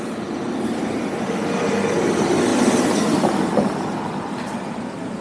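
A car passing close by, its engine and tyres on the brick-paved street growing louder to a peak about two and a half seconds in and then fading as it moves off, with a short click near the peak.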